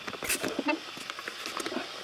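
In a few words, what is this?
ambience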